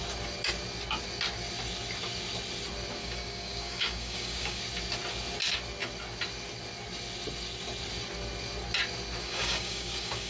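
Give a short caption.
Scattered sharp clicks and taps of circuit boards being handled and slid against the card guides and connectors of a dialysis machine's board cage.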